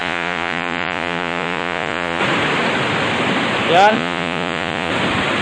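Stream water rushing over a small rocky cascade, a loud steady rush of white water.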